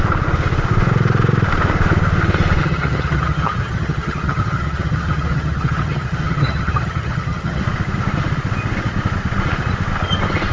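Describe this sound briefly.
Dirt bike engine ridden over a rocky trail.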